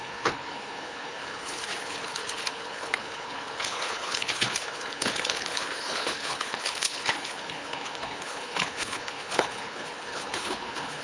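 Handling noise from a laptop LCD panel and its packaging: scattered light clicks, taps and crackles, busiest in the middle and latter part, over a steady faint hum.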